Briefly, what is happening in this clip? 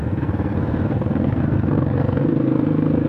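Honda CRF230 dirt bike's single-cylinder four-stroke engine running at low speed, heard from on the bike, its note rising and falling again and again as the throttle is opened and closed.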